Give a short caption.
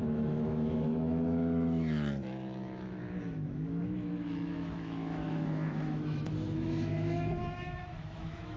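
Track-day cars lapping a race circuit, engines revving up through the gears.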